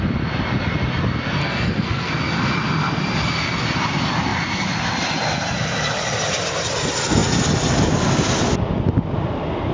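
Boeing 757 freighter's twin jet engines on final approach, passing close: a loud, steady jet whine over a rumble, with high tones that slide gently down in pitch as it goes by. About eight and a half seconds in, the sound cuts abruptly to a duller, lower rumble without the high whine.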